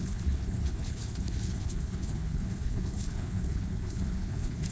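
A steady low rumble with faint scattered crackles.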